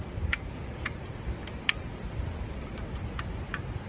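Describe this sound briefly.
Sharp, irregular metal clicks and ticks from a small portable camping gas stove being handled as its folding pot-support arms are swung open and set in place.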